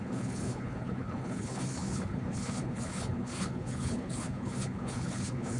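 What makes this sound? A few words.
paintbrush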